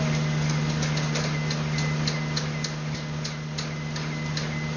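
A steady low mechanical hum, with a run of sharp, evenly spaced ticks, about three a second, that stops near the end.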